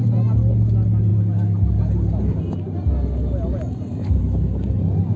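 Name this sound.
car engine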